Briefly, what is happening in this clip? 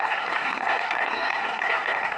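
Applause: many people clapping steadily.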